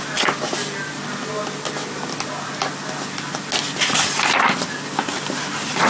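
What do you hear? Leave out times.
Paper pages of a thick book being handled: irregular rustles and scrapes of fingers sliding over and turning the pages.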